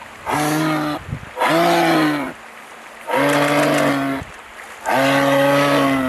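Moose calling: four drawn-out calls of steady low pitch, each about a second long, the second one the loudest.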